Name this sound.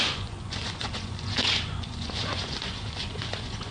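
envelope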